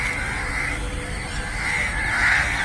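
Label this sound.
crow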